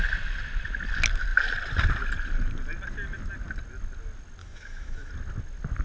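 Water sloshing and splashing around a hooked wels catfish at the surface beside a boat, heard as a low, uneven rumble through a camera housing at the waterline, with a few sharp clicks and a steady high hum running underneath.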